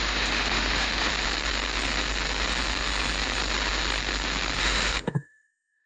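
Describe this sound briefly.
A steady hiss of noise over a low hum, swelling louder and louder.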